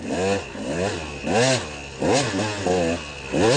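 KTM 200 XC-W two-stroke single-cylinder dirt bike engine revving hard in short throttle bursts, its pitch rising and falling about five or six times, as the bike is worked over log obstacles.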